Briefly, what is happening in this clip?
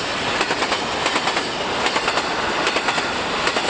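Diesel-hauled grain train passing close by.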